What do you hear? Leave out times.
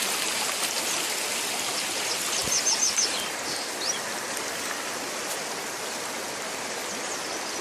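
Shallow river riffle running over rocks: a steady rush of water.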